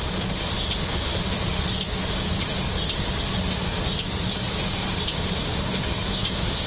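Steady running noise of a train heard from inside the driver's cab: a low rumble with a hiss that brightens in a regular beat about once a second.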